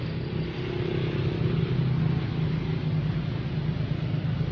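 A steady low engine hum, swelling slightly about one and a half seconds in.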